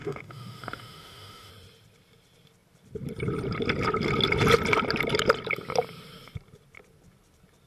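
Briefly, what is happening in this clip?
Scuba diver breathing through a regulator underwater.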